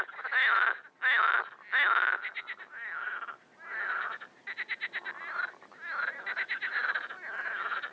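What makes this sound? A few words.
frog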